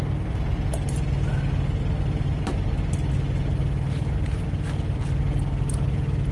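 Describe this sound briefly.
Steady low rumble of an idling heavy diesel truck engine. A few short sharp clicks of metal hooks come over it as a rubber spider bungee is unhooked from a tire chain.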